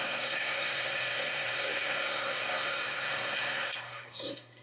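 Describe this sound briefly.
Handheld hot-air dryer running steadily, its motor hum and rushing air drying wet acrylic paint.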